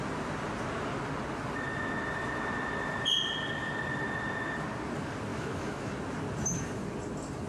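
Inside a Bangkok MRT Purple Line train car: a steady hum and rumble, with a high steady tone lasting about three seconds from about two seconds in, and a brief sharp squeak in the middle of it.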